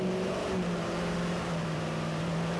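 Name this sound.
V8 engine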